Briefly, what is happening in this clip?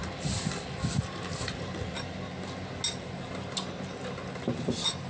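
Eating noodle soup: a few sharp clinks of a metal fork and ceramic spoon against a ceramic bowl.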